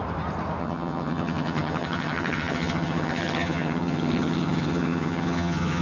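An engine with a fast, even pulsing beat grows louder about one and a half seconds in and keeps going.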